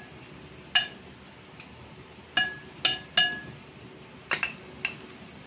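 Metal spoon clinking against a ceramic bowl while cornstarch is spooned onto sliced beef: about eight sharp, ringing clinks at irregular intervals.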